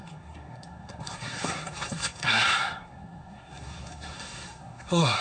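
A man gulping beer from a can, then letting out loud vocal sounds of relish: a rough 'ahh' about two seconds in and a louder one near the end that falls in pitch.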